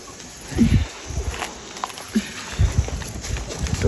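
Low, muffled thumps and rustling, handling noise from gloved hands rubbing and knocking near the recording phone, in two bursts about two seconds apart.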